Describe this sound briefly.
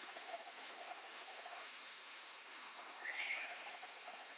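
Steady high-pitched insect chorus.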